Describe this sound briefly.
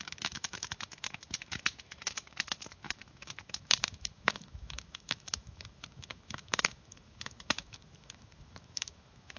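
Campfire crackling, with irregular sharp pops and snaps throughout.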